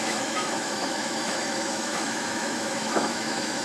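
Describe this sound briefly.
Pennsylvania Railroad No. 643, a 1901 0-6-0 steam switch engine, hissing steam steadily while it stands.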